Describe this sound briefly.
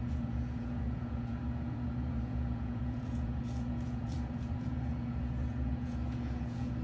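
Above The Tie M1 double-edge safety razor with an Astra SP blade scraping through lathered stubble on the neck in short, quick strokes, in two runs of strokes with a pause between, over a steady low hum.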